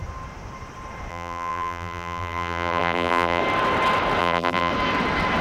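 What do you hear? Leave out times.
Boeing 777-300 airliner's twin jet engines at climb power just after takeoff, heard from the ground as it passes overhead.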